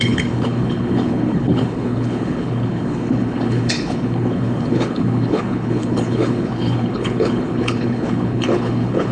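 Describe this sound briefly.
A metal fork tapping and scraping on a plate of food as it is picked up and eaten: scattered sharp clicks.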